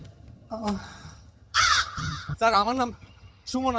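A crow cawing several times in short, harsh calls, the loudest about two seconds in.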